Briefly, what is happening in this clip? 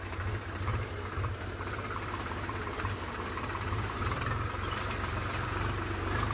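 Farm tractor's diesel engine running steadily at low speed under load, with an even, pulsing low rumble.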